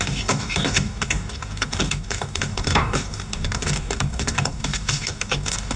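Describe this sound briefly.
Quail chicks pecking and scratching in gritty bedding and feed, a steady patter of small clicks with an occasional faint peep.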